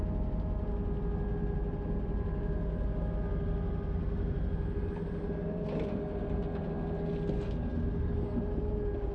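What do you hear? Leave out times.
Takeuchi compact excavator's diesel engine and hydraulics running steadily as it digs, with several short knocks and scrapes of the steel bucket in rocky soil.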